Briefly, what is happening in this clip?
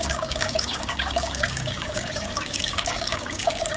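Aquarium water trickling steadily, with a fine patter of drips.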